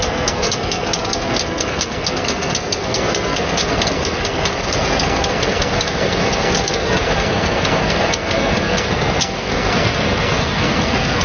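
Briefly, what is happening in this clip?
Freight train passing: a diesel locomotive's engine is heard approaching.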